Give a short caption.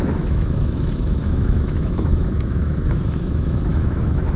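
Steady low rumble out on the open water, with a few faint taps now and then.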